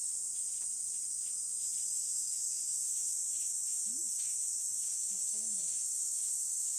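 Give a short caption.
Cicadas singing in a steady, unbroken high-pitched drone.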